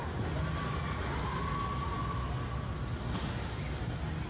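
Steady low background din of a large, echoing exhibition hall, with a brief held high tone lasting about a second, starting a second in, and a single faint click later.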